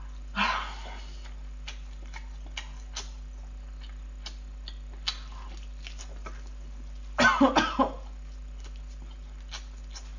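A woman eating chili-coated food, with small wet mouth clicks and smacks of chewing throughout. There is a breathy burst about half a second in and a short fit of about three coughs near eight seconds.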